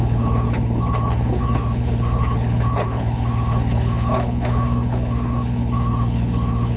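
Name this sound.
demolition hammer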